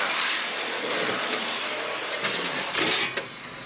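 Diesel engine of a construction-site dump truck running steadily while someone climbs into its cab. There are a few knocks and a bang about three seconds in as the cab door is shut, after which the engine sounds muffled and quieter.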